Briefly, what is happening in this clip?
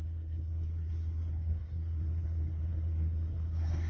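Vehicle engine running with a steady low drone, heard from inside the cab.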